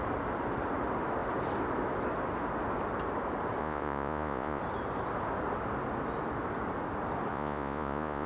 The Drive Moor Crescent Little Moor Highbury Mildmay Road Brentwood Avenue Tankerville Terrace
Cordons espaliers and pleaches
an orchard of pruning
a blue tit flies through
Neatened trees
against the fence
the tumble of water tank compost bin and bug hotels
Gavin May Queen Howgate Wonder
Ouillin’s Gage
Vranja Quince